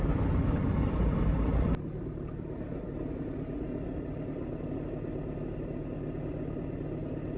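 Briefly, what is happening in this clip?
A car driving, heard from inside the cabin: a steady engine and road drone.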